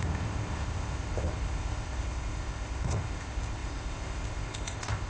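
A few computer keyboard keystrokes as code is typed: a faint click near the start, a sharper, louder key press about three seconds in, and a couple of light clicks near the end, over a low steady hum.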